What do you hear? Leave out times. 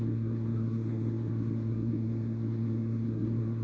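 Benelli motorcycle with an aftermarket exhaust, cruising at a steady low speed. The engine holds one even note with no revving.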